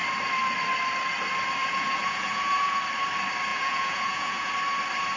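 Electric food processor running steadily, its motor giving a high, even whine as it blends a tahini mixture. Near the end it is switched off and the whine falls as the motor spins down.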